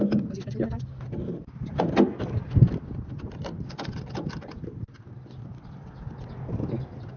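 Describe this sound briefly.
Hands working metal pipe fittings and a plastic camlock hose coupling, with light clinks and scrapes, over muffled talk and a steady low hum.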